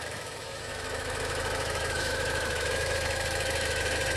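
2016 Range Rover Evoque's four-cylinder engine idling steadily, heard from under the open hood, with a light clicking or ticking in the running sound. It does not sound scary, but it cannot be said for sure to be normal; such ticking might be normal on some four-cylinder engines.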